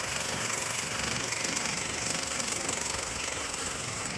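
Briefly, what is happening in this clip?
Walk-behind lawn mower engine running steadily on a fuel-vapor feed.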